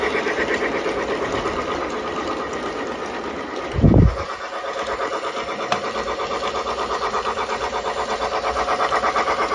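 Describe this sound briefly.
Battery-powered toy steam locomotive running on plastic track, its motor and wheels making a fast, even, rhythmic clatter.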